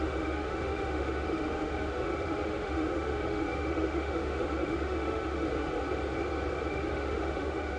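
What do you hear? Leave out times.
VEVOR 8 kW 12 V diesel air heater running steadily: its blower fan and burner give an even, unchanging whir with a low hum and a few faint steady high tones.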